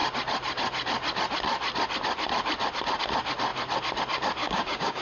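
A Silky Gomboy folding pull saw cutting into a cherry log in quick, even back-and-forth strokes, making a stop cut.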